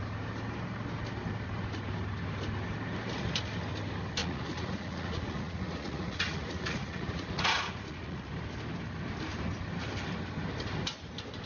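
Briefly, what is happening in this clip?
Tractor engine and a Welger AP 630 small square baler running together while baling hay: a steady engine drone under the baler's rhythmic working beat, with scattered sharp clicks and knocks from the machinery.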